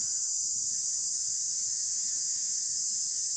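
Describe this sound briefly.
Steady, high-pitched drone of an insect chorus, dense and unbroken.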